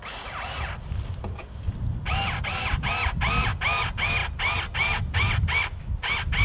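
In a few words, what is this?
drill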